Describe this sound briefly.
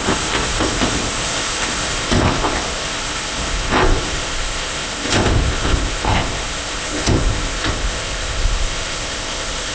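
Irregular metallic clicks and knocks as black metal panels and mesh grill inserts of a cube camping table set are handled and set into its frame, over a steady hiss of wind and rain.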